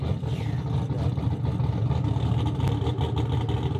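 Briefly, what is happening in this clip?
Twin-turbo LSX V8 of a drag-race Chevy Silverado 1500 idling steadily, its sound sitting low and even throughout.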